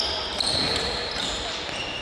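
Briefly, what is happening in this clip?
Indoor futsal play in an echoing sports hall.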